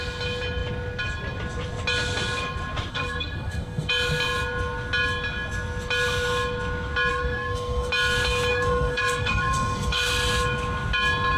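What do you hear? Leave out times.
Steam locomotive working at low speed.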